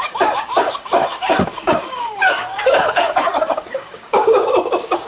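Children laughing hard in quick, repeated bursts, with a short lull about three and a half seconds in.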